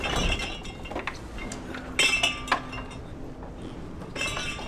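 A front door fitted with mini-blinds being opened and shut, its blinds rattling and clinking against the door in several short bursts.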